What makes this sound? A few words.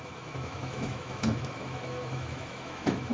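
palette knife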